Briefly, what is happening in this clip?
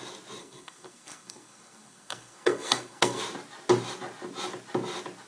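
Macintosh Plus internal 800K floppy drive reading the System Tools disk.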